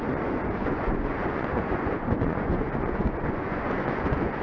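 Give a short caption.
Wind buffeting the microphone of a camera on a racing bicycle moving at race speed in a pack: a loud, steady rushing noise.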